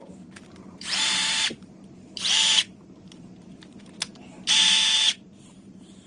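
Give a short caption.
Cordless Worx power tools: clicks of a battery being fitted into the Worx Axis WX550 saw.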